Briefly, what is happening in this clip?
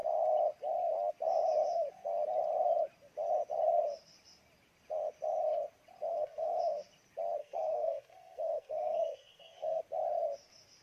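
Spotted dove cooing.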